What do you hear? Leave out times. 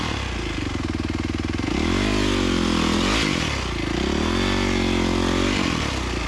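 Yamaha WR450F's single-cylinder four-stroke engine, its revs rising and falling again and again as the throttle is worked.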